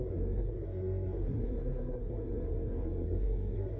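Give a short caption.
Twin-turbo V10 of a Lamborghini Huracán race car idling loudly and steadily, heard from inside the cabin.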